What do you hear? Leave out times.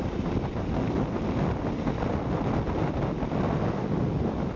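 Wind rushing over the microphone of a camera on a moving motorcycle, with the Kawasaki ZZR1200's inline-four engine running steadily beneath it at road speed.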